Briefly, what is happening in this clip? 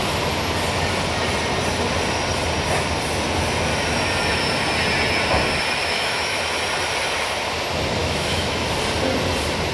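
Metal-cutting band saw running.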